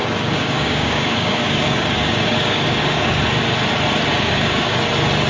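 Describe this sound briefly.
Manure dewatering screw press running: its electric motor and gear reducer give a steady machine hum with a low, uneven throb.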